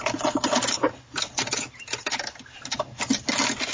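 Irregular light clicking and clattering as Roleadro T5 grow light tubes and their plug-in cables are moved around and reconnected by hand.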